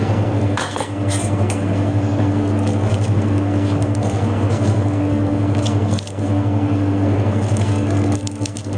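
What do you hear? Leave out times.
Steady low hum of kitchen equipment, with several sharp clinks of a metal spoon against a stainless-steel saucepan and bowl.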